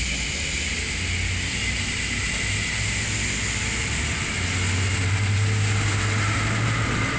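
A long, steady unvoiced 'shhh' exhale: the sub-vocalized wind sound of the Taoist Xu (liver) healing sound, breath hissing between tongue and slightly rounded lips with no voice. A low hum sits underneath.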